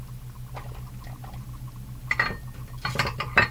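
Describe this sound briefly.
Kitchenware clinking and knocking against a glass baking dish.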